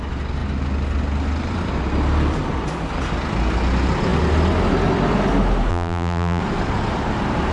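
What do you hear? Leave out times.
Road traffic on a main city road.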